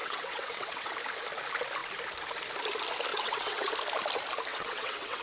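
A small mountain creek trickling and splashing over rocks as a steady rush of water, with a few footsteps on the stones. The sound stops abruptly at the end.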